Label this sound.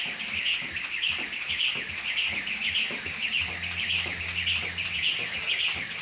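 jump rope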